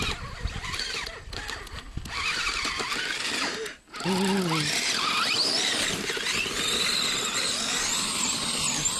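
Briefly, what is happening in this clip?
Kyosho Blizzard EV radio-controlled snowcat's electric motor and gears whining, the pitch rising and falling as it is throttled while crawling through snow.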